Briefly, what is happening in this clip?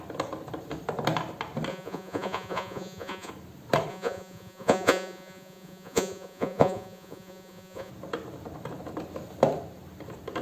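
Screwdriver turning out the screws from a plastic blender base, with irregular clicks, scrapes and knocks as the plastic housing is handled and shifted.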